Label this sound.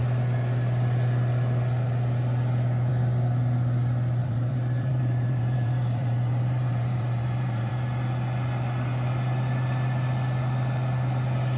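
cotton picker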